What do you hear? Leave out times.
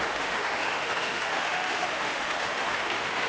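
Large audience applauding, a steady dense clapping that carries on without a break.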